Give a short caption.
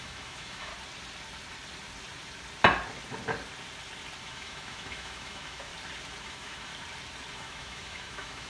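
Shrimp frying in a pan: a steady sizzling hiss.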